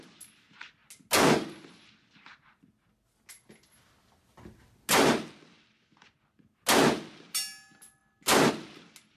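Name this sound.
rifle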